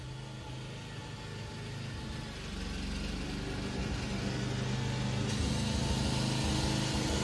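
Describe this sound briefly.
A low, steady engine-like running sound that slowly grows louder.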